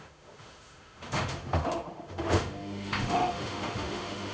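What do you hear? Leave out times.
AEG Lavamat 50435 front-loading washing machine in its rinse, the motor turning the drum so the wet laundry tumbles and sloshes in the water.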